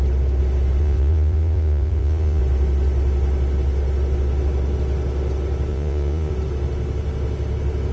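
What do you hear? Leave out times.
Alstom LINT 41 H diesel railcar's engine running steadily.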